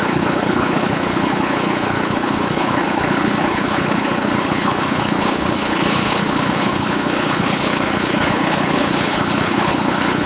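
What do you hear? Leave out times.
Plasma cutter cutting through the mild-steel wall around a rusted threaded bung in a steel fuel tank: a steady hiss of air and arc over a hum.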